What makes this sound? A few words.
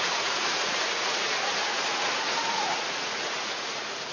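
crowd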